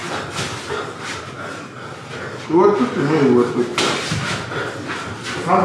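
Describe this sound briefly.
Sumo wrestlers grappling in a practice bout: bodies slapping and bare feet scuffing and knocking on the clay ring.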